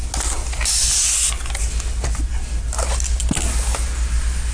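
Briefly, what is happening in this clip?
A few light clicks and knocks.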